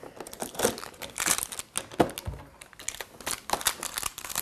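A small plastic mystery bag crinkling and tearing as it is opened by hand, in many irregular crackles and rustles.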